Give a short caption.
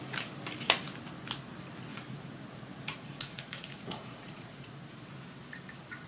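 Plastic pry tool clicking and scraping against an iPod Touch as its glued-down LCD is pried up from the frame: faint, irregular small clicks.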